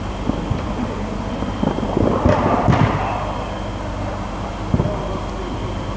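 A football kicked on an indoor pitch, a few sharp thuds that echo in the hall, the loudest about two and a half seconds in, over a steady low hum.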